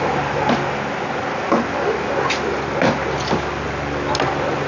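Small irregular clicks and taps of a pill bottle and cup being handled at a wooden bedside table, over a low steady hum.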